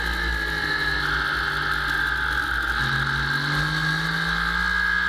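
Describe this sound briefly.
Sport motorcycle engine heard from an onboard camera at speed, with wind rumble on the microphone. The revs fall as the bike slows into a corner.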